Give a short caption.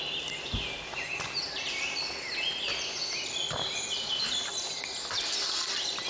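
A dense chorus of small birds chirping and twittering.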